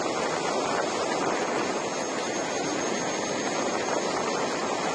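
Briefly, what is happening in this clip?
Steady rushing noise of a Gotway Tesla electric unicycle rolling along pavement at speed, tyre roar mixed with wind on the microphone, with a faint steady high whine above it.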